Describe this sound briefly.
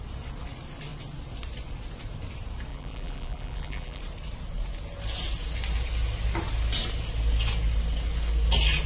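Egg and bean sprouts sizzling in a hot metal wok as they are stir-fried with a metal spatula.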